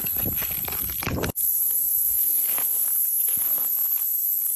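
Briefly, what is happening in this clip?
Footsteps crunching on stony ground and brushing through dry scrub, uneven and in bursts.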